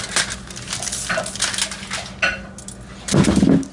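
Small bowls clinking and scraping as they are handled on a table, with a louder knock as a bowl is set down about three seconds in.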